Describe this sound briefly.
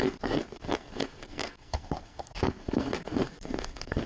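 A person biting and chewing shortbread cookies coated in wet clay paste: a dense, steady run of crisp crunches.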